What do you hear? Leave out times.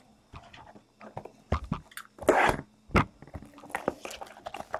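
Trading card packs being opened and handled: wrappers crinkling and tearing, and cards shuffled and set down on the desk mat, in irregular bursts of rustles and clicks.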